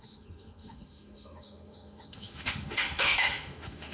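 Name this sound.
bird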